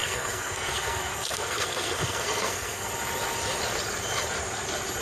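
Scale RC crawler trucks' small electric motors and gear trains whining as they crawl over roots and dirt, with a few short clicks and knocks from the chassis and tyres.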